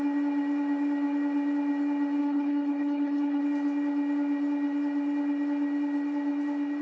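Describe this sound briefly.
Manual lathe single-point cutting a thread on a long 316 stainless steel bar.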